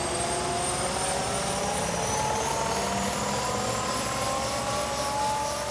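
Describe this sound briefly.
Bell Huey-type turbine helicopter running on the ground with its main rotor turning: a steady rotor chop under an engine whine that climbs slowly in pitch.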